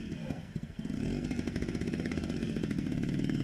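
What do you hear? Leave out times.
A trials motorcycle engine revving up and down in short blips as the bike is picked through rocks.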